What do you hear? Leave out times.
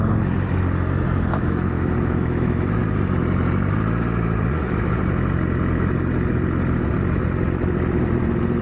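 Motorcycle engine running under way.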